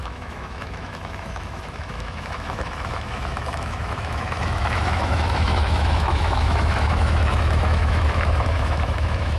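Rushing water of a waterfall: a steady, even rush with a deep rumble underneath, growing louder from about a third of the way in.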